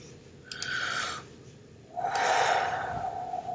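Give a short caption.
Breaths close to the microphone.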